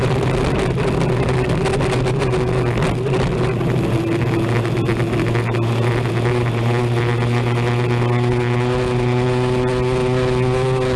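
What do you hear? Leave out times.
Unlimited hydroplane's Lycoming T55 gas turbine running flat out at racing speed, heard onboard over a steady rush of wind and water spray.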